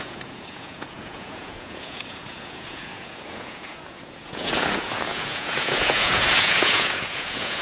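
Skis scraping and hissing over packed snow, starting suddenly about four and a half seconds in and swelling in surges with each turn.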